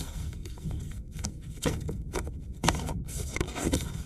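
Small jewelry box being opened and handled: a run of irregular clicks and scraping sounds.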